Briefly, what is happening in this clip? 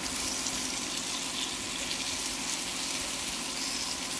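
Steady whirring hum and hiss of a running kitchen appliance fan.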